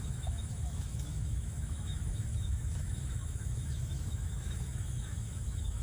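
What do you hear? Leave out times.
Outdoor ambience dominated by a steady low rumble.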